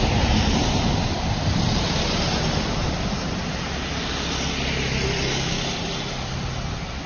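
Distant engine noise: a steady rushing sound with a faint low hum underneath, slowly fading.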